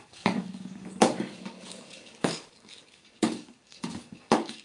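A cat pouncing and scrambling after a feather wand toy on a hard floor: about five sharp thumps and taps, roughly a second apart.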